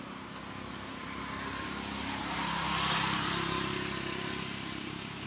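A motor vehicle passing by. Its engine hum and tyre hiss grow louder to a peak about halfway through, then fade away.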